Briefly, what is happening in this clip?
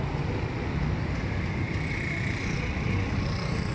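Road traffic.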